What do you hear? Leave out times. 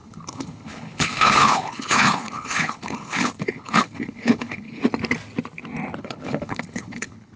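Close-miked crunching and chewing of plain Maltesers, the chocolate shell and crisp malted centre cracking between the teeth.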